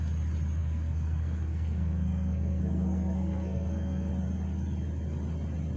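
A steady low mechanical hum, an even drone that does not change.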